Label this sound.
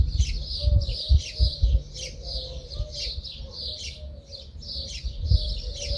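bird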